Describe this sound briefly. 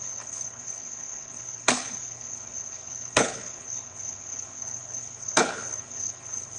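An axe chopping into a fallen tree limb.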